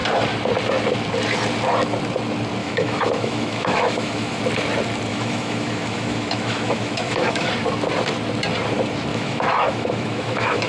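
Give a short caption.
Taro root pieces being stirred with a wooden spatula in a frying pan of sizzling spiced oil: a steady low sizzle with irregular scrapes and clicks of the spatula against the pan.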